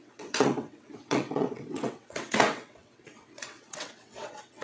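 A string of knocks and rattles from a toaster's plastic end housing and sheet-metal body being handled and shifted on a bench after reassembly.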